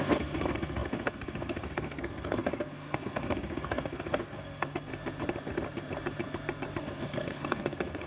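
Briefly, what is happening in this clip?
Kenwood Chef XL stand mixer running, beating eggs into choux dough.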